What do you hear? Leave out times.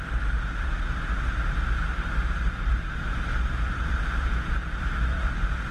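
Motorcycle cruising steadily at highway speed: engine drone and a constant rush of wind over the bike-mounted camera, unchanging throughout.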